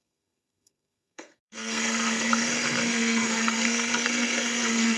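Electric blender grinding roasted sesame seeds with olive oil into a paste. After a brief click, the motor starts suddenly about one and a half seconds in and runs steadily with a low hum.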